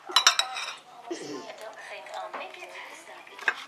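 Metal cutlery clinking against dishes and plates: a quick cluster of sharp clinks in the first half second, then a single clink near the end.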